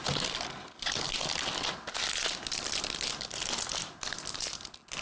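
Trading-card pack wrappers crinkling as the packs are handled and stacked. The crinkling comes irregularly, with short pauses about a second in and near the end.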